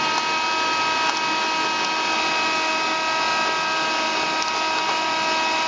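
Electric fan running steadily: an even whir with several constant high whining tones, the strongest a steady whine, and a few faint clicks through it.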